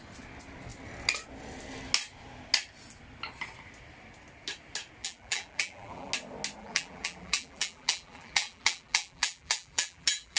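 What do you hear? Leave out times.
Hand hammer striking a steel hoe blade on a small stake anvil, forging it.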